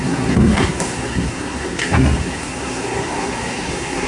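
Drawer of a Craftsman steel rolling toolbox being pushed shut: two thuds about a second and a half apart, over a steady background hum.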